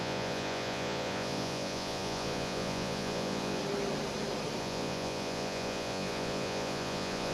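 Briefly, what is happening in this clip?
Flatbed UV printer running while it prints: a steady blowing hum from its fans and vacuum bed, with a few faint steady tones.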